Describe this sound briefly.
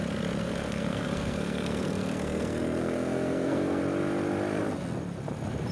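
Rusi 200 motorcycle's engine running under way.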